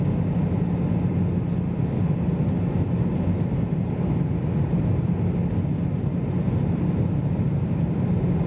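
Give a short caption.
Steady cabin noise of an Airbus airliner in cruise, heard from a window seat over the wing: a constant low rushing drone of the turbofan engines and airflow, unchanging in pitch and level.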